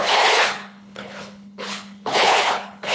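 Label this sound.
plastering trowel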